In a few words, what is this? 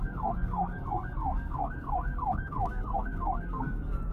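siren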